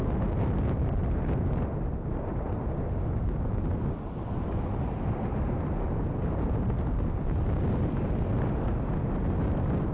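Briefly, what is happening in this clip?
Wind buffeting the microphone of a bicycle-mounted camera while riding at speed: a loud, steady low rumble.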